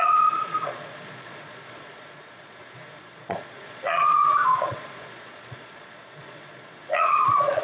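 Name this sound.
dog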